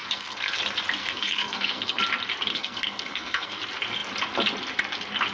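Blocks of tofu deep-frying in hot oil in a wok: a steady sizzle thick with small crackling pops.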